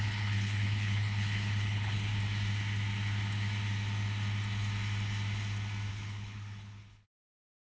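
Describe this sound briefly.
Tractor engine running steadily with a low, even hum as it pulls a slurry tanker spreading liquid manure.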